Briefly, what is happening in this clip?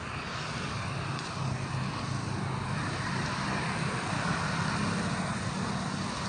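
Steady rumble of road traffic and engines.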